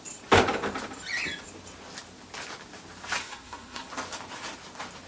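A dog moving about on a bed: one thump about half a second in, then faint rustling and light scratching, with a short high whine or squeak.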